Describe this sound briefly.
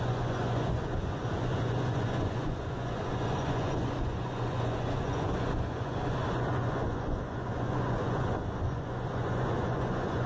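Steady running noise inside a Mercedes-Benz OF-1519 city bus cruising at highway speed: the constant low drone of its front-mounted diesel engine, mixed with road and tyre noise.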